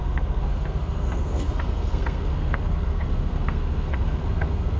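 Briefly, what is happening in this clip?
Peterbilt semi truck's diesel engine running steadily, heard inside the cab.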